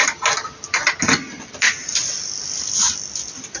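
A series of faint clicks and knocks from hands handling equipment: the gusli's pickup cable end and the amplifier's controls as the instrument is switched over to amplified sound. One sharper click stands out about two seconds in.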